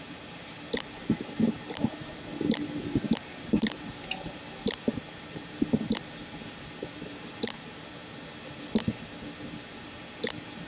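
Computer mouse clicking, about a dozen single clicks at irregular intervals, while trading positions are closed one after another.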